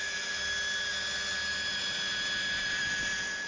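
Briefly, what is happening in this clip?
Electric machine polisher (buffer) running steadily with a high whine, compounding motorcycle paint to rub out scratches.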